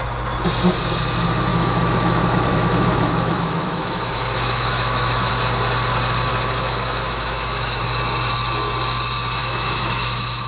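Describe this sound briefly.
A metal lathe boring out a heat-treated 4140 steel part with a boring bar.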